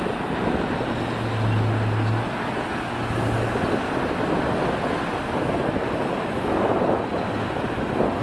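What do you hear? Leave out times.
Volvo L150H wheel loader's diesel engine working under load.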